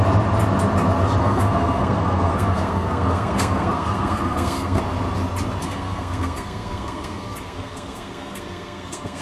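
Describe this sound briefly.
Comeng A-class tram running on street track, heard from the driver's cab: a steady low motor and running hum with scattered sharp clicks from wheels over rail joints and points.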